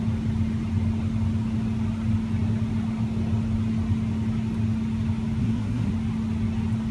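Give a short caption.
Steady low mechanical hum with a constant pitched tone, running evenly throughout.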